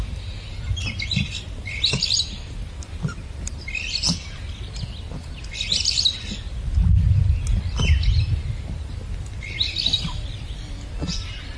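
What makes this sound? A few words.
bird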